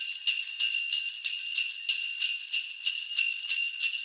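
Sleigh bells jingling, shaken in a steady rhythm of about three shakes a second.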